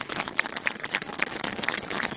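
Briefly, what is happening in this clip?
A group of soldiers applauding.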